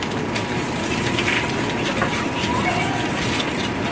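Classroom background noise: a steady room hum with faint, distant children's voices.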